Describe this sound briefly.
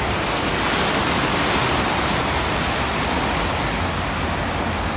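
Snorkel-equipped VW Amarok pickup wading through deep muddy floodwater.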